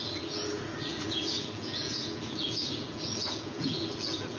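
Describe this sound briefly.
Small birds chirping, many short high calls repeating quickly one after another, over a steady low background hum.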